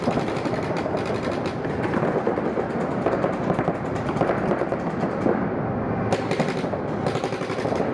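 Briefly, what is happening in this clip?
Several paintball markers firing rapid strings of shots at once, a dense, continuous popping.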